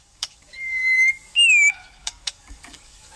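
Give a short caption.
White-rumped shama singing loudly.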